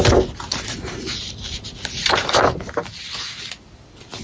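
Paper doll booklets and a plastic sleeve rustling as they are handled, in two bursts: one at the start and another about two and a half seconds in, with a light tap near the end.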